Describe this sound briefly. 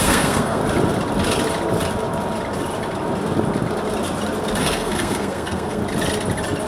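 Cabin sound of a 2016 New Flyer XN40 bus: its Cummins Westport ISL-G natural-gas engine and Allison B400R transmission running steadily under the body noise.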